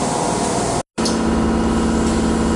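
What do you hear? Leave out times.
Industrial machinery running with a steady, even hum and a strong steady tone.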